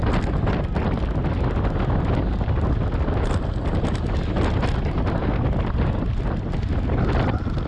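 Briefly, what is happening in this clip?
Wind rushing over the microphone of a road bike's handlebar camera at about 26 mph: a loud, steady rush with scattered small clicks and knocks.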